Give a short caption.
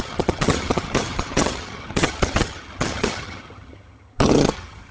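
Albert Feuerwerk 'Candy Mountain' compound firework battery firing volleys of sharp shots and bursts in quick succession.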